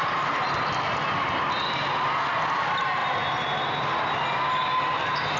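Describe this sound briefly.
Steady din of a busy indoor sports hall during a match: many voices at once, broken by sharp hits of a ball.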